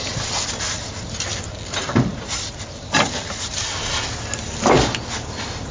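A few metal knocks and scrapes from tools working on an XTZ T-150K tractor's hydraulic steering cylinder, trying to force its piston out. The loudest knock comes about five seconds in, over a steady low rumble.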